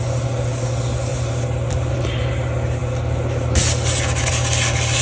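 Dry rubbing and scratching on paper, louder for about a second and a half starting about three and a half seconds in, over a steady low hum.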